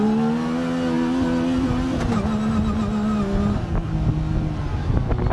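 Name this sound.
UTV engine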